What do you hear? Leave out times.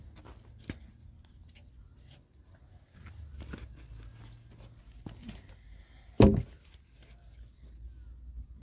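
Scattered light clicks and knocks over a low rumble.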